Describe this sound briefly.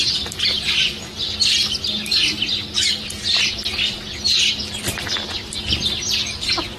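Eurasian tree sparrows chirping busily in a steady stream of short, high chirps, with hens clucking softly now and then.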